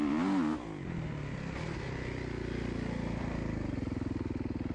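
Dirt bike engine on the trail, revving up and down under throttle, then backing off about half a second in and running at lower revs with a steady, even chug near the end.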